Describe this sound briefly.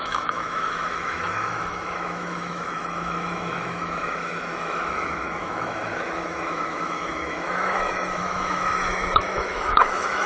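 Steady water rush picked up through an underwater camera housing as the fishing rig is drawn over the sea bottom.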